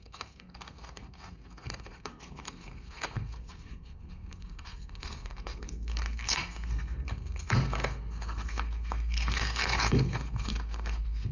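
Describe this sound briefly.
Hands unpacking a Kinder Joy egg.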